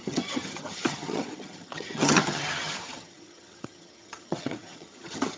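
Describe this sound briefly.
Cardboard shipping box being opened by hand.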